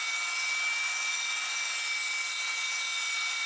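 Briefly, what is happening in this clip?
Parkside wood lathe running with a steady electric-motor whine while sandpaper rubs against the spinning wooden workpiece with a hiss. The sanding smooths a surface that the turning tools left rough.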